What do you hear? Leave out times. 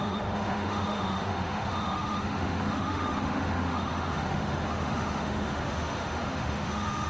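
Telehandler backup alarm beeping at an even pace over its diesel engine running.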